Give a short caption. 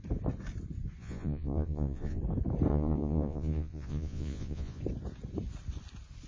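Soil being scooped and shaken through a trapper's mesh dirt sifter over a freshly bedded trap.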